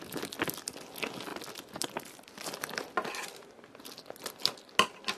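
Glue-slick red rubber balloon full of Orbeez water beads being squeezed and kneaded by hand, giving many small irregular crackling clicks; about five seconds in, a couple of sharper snips as scissors cut into the balloon.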